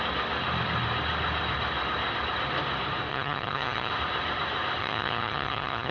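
The rear BLDC hub motor of an electric bicycle, powered by a single 12 V battery, running steadily and spinning the rear wheel with no load on it.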